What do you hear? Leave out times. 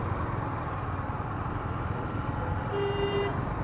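Steady rumble of road traffic and a moving vehicle, with horns tooting.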